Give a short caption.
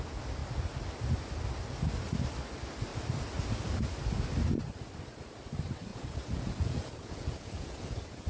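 Wind gusting on the microphone.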